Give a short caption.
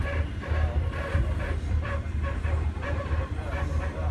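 Passenger train running on its rails.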